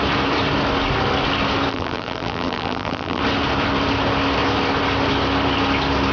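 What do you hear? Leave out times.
High-pressure LPG burner firing under a large wok, giving a steady rushing noise with a faint low hum.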